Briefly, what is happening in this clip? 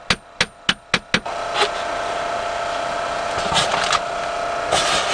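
A hand tool tapping on rock.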